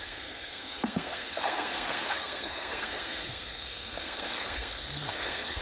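Shallow stream water running and splashing around people wading in it. A single sharp knock about a second in. The water sound cuts off suddenly near the end.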